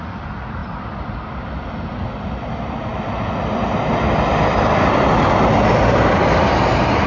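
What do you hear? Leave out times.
Articulated lorries and cars passing close by on a road.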